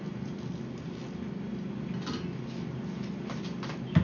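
A steady low hum, then a quick burst of loud thumps and knocks near the end.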